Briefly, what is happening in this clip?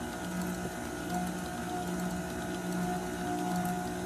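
Electric stand mixer running at low speed, its wire whisk beating flour into chocolate sponge-cake batter in a metal bowl: a steady motor and gear whir that swells slightly at regular intervals.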